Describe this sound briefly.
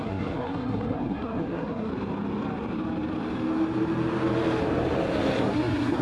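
A pack of race trucks' engines running at speed around a short oval.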